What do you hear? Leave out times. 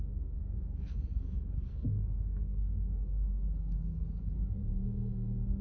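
Low, steady rumble of a car heard from inside its cabin as it creeps forward in slow traffic.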